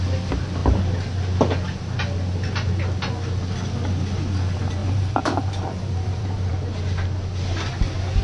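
Metal cooking utensils clinking and scraping now and then on a steel teppanyaki griddle, a scattered series of sharp clinks, over a steady low hum and busy restaurant background. A few low thumps come near the end.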